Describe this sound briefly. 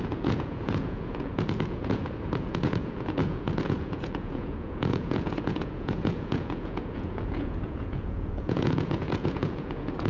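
Aerial fireworks going off in a continuous barrage: many overlapping bangs and crackles, packed closely over a constant low rumble, with no pause.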